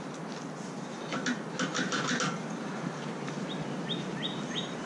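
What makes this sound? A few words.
bird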